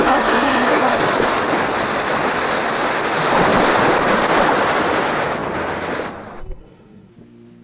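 Sea surf washing up a sandy beach, a steady rush that swells and ebbs. It cuts off abruptly about six seconds in, followed by a short thump and then a faint low hum.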